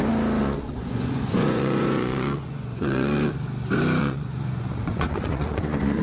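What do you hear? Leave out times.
Ford F100 trophy-truck race engine accelerating hard, its revs climbing and dropping off again several times in quick pulls.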